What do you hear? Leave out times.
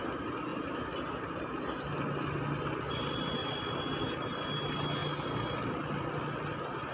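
Electric hoist of a suspended working platform running steadily with a constant whine, as the platform is lowered on its wire ropes through the fall-arrestor safety lock.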